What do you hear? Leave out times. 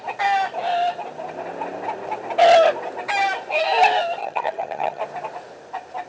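Chickens clucking over and over, with occasional scrapes and thuds from a garden fork digging up and dropping clumps of deep chicken litter.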